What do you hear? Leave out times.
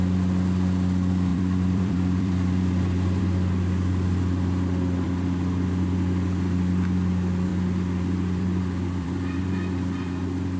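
Kubota rice combine harvester's engine running at a steady speed.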